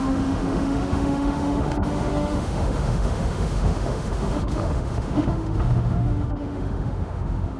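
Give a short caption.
Porsche Boxster 981 GTS flat-six engine pulling hard down a straight, heard from inside the car as a steady engine note under a heavy low rumble of wind and road noise.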